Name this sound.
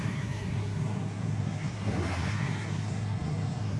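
excavator engine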